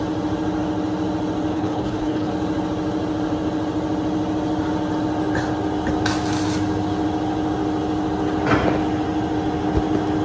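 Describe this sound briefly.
A steady machine hum holding several fixed tones.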